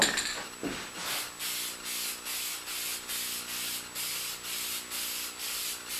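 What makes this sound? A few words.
spray can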